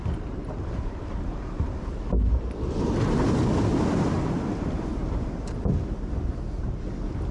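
Ocean waves washing and breaking around the pier pilings below, one wave swelling up about two and a half seconds in and fading away, with wind on the microphone. Two short low thumps stand out, one before the wave and one after it.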